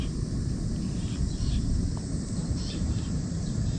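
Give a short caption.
Insects chirping outdoors.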